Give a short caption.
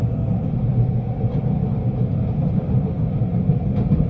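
Kawasaki Nippon Sharyo C751B metro train heard from inside the carriage: a steady rumble of wheels on track with the whine of its traction motors, which falls slowly in pitch as the train slows.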